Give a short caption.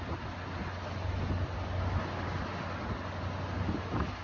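Steady engine drone and road noise of a ladder truck, heard from inside its cab while driving.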